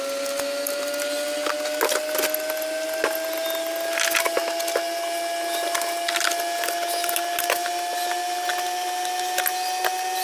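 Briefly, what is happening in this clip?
Small metal parts and screws clicking and knocking as a four-stroke grass-trimmer engine is assembled by hand, over a faint steady hum.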